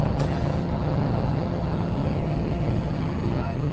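Steady drone of a small skydiving plane's engine and propeller, heard from inside the cabin in flight. Voices start faintly near the end.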